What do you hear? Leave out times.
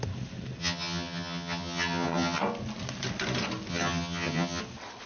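Cookware being handled: a wooden chopping board and cast iron skillet knocked and clattered several times.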